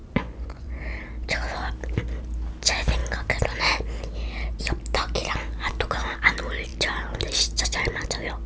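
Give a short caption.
Close-miked chewing of a breaded mozzarella corn dog, the crumb coating crunching in the mouth.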